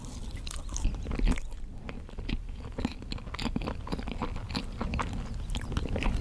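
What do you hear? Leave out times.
A person chewing a bite of crepe cake layered with whipped cream, close to the microphone: a dense, irregular run of small mouth clicks and smacks that starts a moment in.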